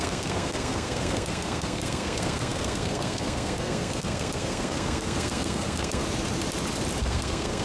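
Cream simmering in a cast-iron Dutch oven over embers: a steady bubbling hiss with scattered small crackles. A single low thump comes about six and a half seconds in as grated cheese is stirred in with a wooden spatula.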